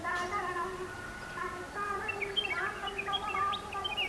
dawn in Munnar - over the valley 4